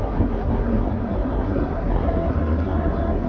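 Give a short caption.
Steady low rumble of a car cruising at highway speed, heard from inside the cabin: tyre and road noise with the engine underneath.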